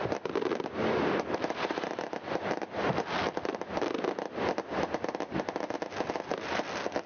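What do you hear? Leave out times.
A fireworks display: aerial shells bursting overhead in a dense, unbroken string of bangs with no pause.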